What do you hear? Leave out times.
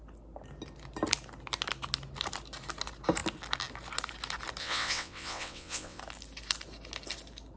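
Crusty bread roll being torn apart by hand and a foil-wrapped butter portion opened, crinkling, with fork clicks on a ceramic plate and chewing.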